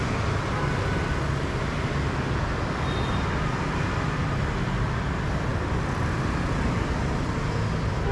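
Steady street traffic: motor scooters and cars running along a busy city road.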